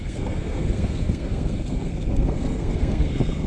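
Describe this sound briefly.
Wind rumbling on the microphone, with faint scattered splashes from a pair of oxen dragging a plough through flooded paddy mud.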